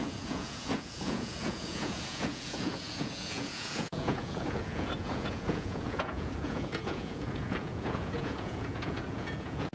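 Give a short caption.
Small narrow-gauge steam locomotive approaching slowly, its exhaust chuffing in a steady beat that grows louder as it comes near.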